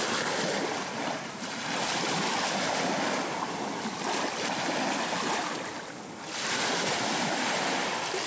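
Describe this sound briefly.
Small ocean waves breaking and washing up onto a sandy beach.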